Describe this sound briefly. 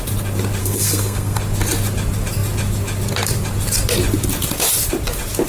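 Light clicks and knocks of a plastic measuring scoop against a shake-powder tub and a steel mixer jar during scooping.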